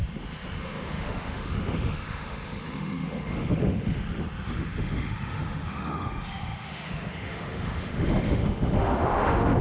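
A model jet turbine running in the distance over a steady rumble of wind on the microphone, the sound swelling louder about eight seconds in.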